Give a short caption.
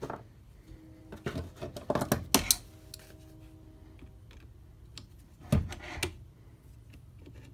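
Hand reassembly of a cheap plastic ratcheting bar clamp handle: scattered clicks and clatters of hard plastic parts and a screwdriver working a bolt into the handle.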